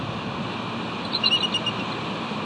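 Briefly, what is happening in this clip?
Bald eagles calling.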